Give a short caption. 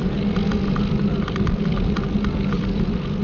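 Wind and rolling noise from a moving bicycle ride, picked up by a camera on the bike, with scattered small clicks.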